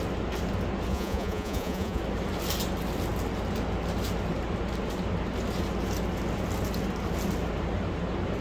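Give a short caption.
A steady machine hum and hiss runs under light clicks and rustles of hand work: a plastic bag of valve stem seals being handled and seals being fitted onto an aluminium cylinder head, with two sharper ticks.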